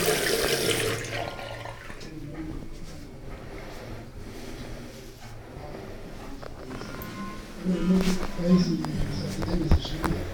Ascolto il tuo cuore, città. I listen to your heart, city. Chapter CXIII - December afternoon at Valentino park in the time of COVID19: soundwalk
"December afternoon at Valentino park in the time of COVID19": soundwalk
Chapter CXLVIII of Ascolto il tuo cuore, città. I listen to your heart, city
Thursday, December 17th 2020. San Salvario district Turin, to Valentino, walking in the Valentino Park, Turin, about six weeks of new restrictive disposition due to the epidemic of COVID19.
Start at 1:45 p.m. end at 2:36 p.m. duration of recording 50’48”
The entire path is associated with a synchronized GPS track recorded in the (kmz, kml, gpx) files downloadable here:
Piemonte, Italia, 17 December 2020